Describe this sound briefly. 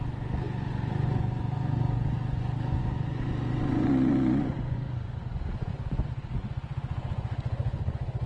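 Small motorcycle's engine running steadily at low speed on a rough dirt track, heard from the rider's seat. The engine note shifts up and down a few times.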